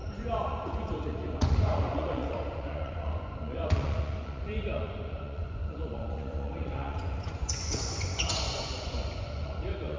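A basketball bouncing on a hardwood gym floor, with two loud bounces about 1.5 and 3.5 seconds in and a few softer ones later, over players talking.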